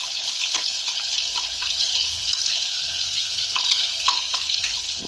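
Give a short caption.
Wet ground masala paste of coconut, green chilli, garlic and cumin sizzling in hot oil in an aluminium pot just after being poured in: a loud steady hiss with scattered small pops that slowly dies down.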